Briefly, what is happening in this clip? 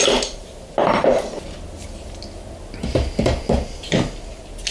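Pliers and black iron pipe fittings clinking and clanking on a workbench as fittings are unscrewed from an air-compressor pressure-switch manifold, in irregular knocks with a few longer scraping, grinding spells.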